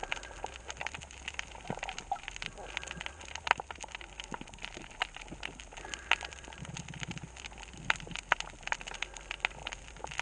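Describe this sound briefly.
Underwater reef crackle: a dense, irregular stream of sharp clicks and pops, the chorus typical of snapping shrimp on a coral reef.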